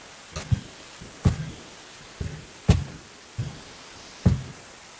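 A series of soft, irregular taps, about seven in five seconds, each a short low thud with a faint click on top.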